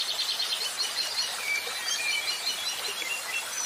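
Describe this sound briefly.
Several birds singing at once: overlapping chirps, short whistled notes and quick trills, over a steady background hiss.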